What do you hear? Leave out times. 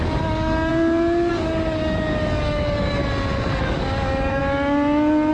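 Triumph Daytona 675R's 675 cc inline-three engine heard from on board under way, its pitch climbing under throttle and dropping back again and again with each gear change or roll-off. A steady rush of wind runs underneath.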